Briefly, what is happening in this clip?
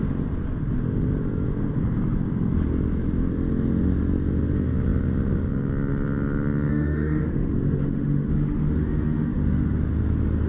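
Small-bore motorcycle engine ridden hard, its pitch climbing and dropping again and again as the throttle rolls on and off and the gears change.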